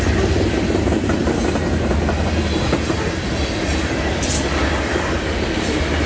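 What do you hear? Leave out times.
Freight cars of an Iowa Interstate mixed freight train rolling past close by: a steady, loud rumble and clatter of steel wheels on rail.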